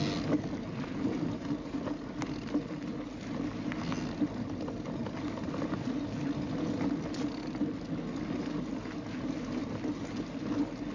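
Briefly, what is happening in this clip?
A Canyon Lux Trail cross-country mountain bike being ridden along a dirt forest trail: a steady rush of tyres rolling and wind on the microphone. Now and then there are short louder hisses of grit under the tyres and a few clicks and rattles from the bike.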